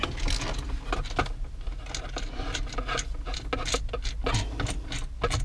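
Quick, irregular small clicks and ticks of a ratcheting Snap-on screwdriver being worked by hand, with loose screws coming off it, over a low steady hum.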